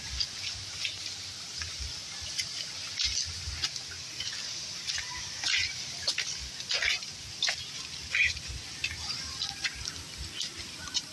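Footsteps along a rough, stony, leaf-strewn path: irregular light crunches, scuffs and clicks at uneven intervals, over low dull thumps.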